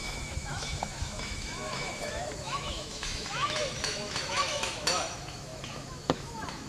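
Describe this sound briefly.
Distant voices of children and adults carrying across an open rock field.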